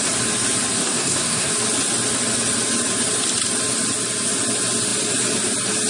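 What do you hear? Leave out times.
Steady rush of a vacuum cleaner's motor and suction feeding a LEGO vacuum engine.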